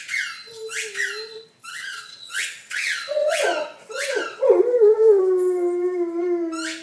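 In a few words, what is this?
dog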